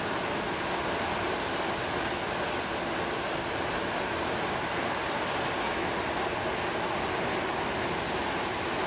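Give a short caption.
Surf simulator's standing wave: a loud, steady rush of water jetted up the ramp and curling over at the top.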